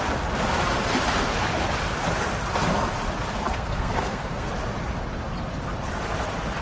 Wind, Waves, Small pier
Sony PCM D50